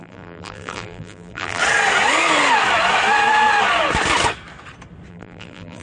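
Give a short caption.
Electric hammer drill boring into a concrete roof slab beside a steel mounting post's base plate.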